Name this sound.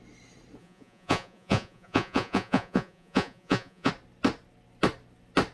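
fan bearing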